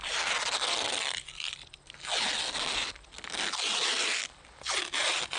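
Green masking tape pulled off its roll in a series of ripping, zip-like pulls, each about a second long with short pauses between, as strips are laid around the edge of a flexible solar panel.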